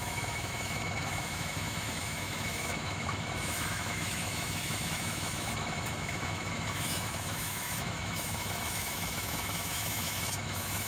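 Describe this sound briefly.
Small wood lathe running steadily with a constant whine and low hum, while sandpaper rubs against the spinning wooden spindle, adding a steady hiss.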